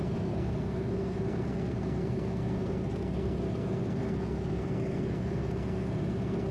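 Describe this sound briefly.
Yak-52's nine-cylinder radial engine running steadily in cruise, heard from inside the cockpit as a loud, even drone.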